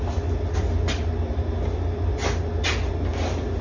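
Steady low hum of a small workshop room with a few faint short clicks and rustles, about four in all.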